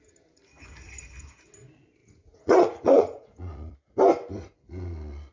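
Bakarwal dog barking: two loud barks close together about two and a half seconds in and a third a second and a half later, with quieter drawn-out animal calls in between.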